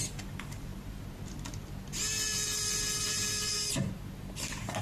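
Small electric screwdriver driving a screw into a robot's sensor bracket: its motor whine stops just after the start, then runs again for about two seconds from about two seconds in. It ends in a click near four seconds, followed by a couple of faint clicks.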